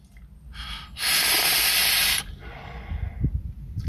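A man taking a hit from a vape pen and blowing out the vapour: a loud breathy hiss starts about a second in and lasts just over a second, then trails off.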